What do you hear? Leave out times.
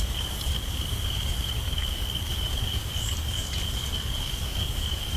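Forest ambience with an insect holding one steady high-pitched note over a low rumbling hiss, and a faint short bird whistle now and then.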